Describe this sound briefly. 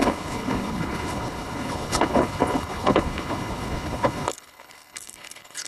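Scattered light clicks and small rattles as screws are started by hand into a Ram Promaster van's plastic headliner and the panel is handled.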